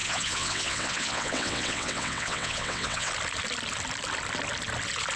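Water trickling and pouring steadily, full of small irregular splashes.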